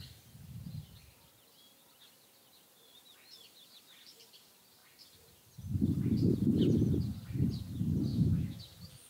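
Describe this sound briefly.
Small birds chirping faintly throughout, broken by irregular low rumbles of wind on the microphone.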